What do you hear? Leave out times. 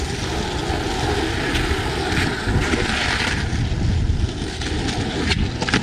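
Skateboard wheels rolling over rough asphalt and brick pavers with a steady gritty rumble. Sharp wooden clacks of the board popping and landing from flatground tricks come several times.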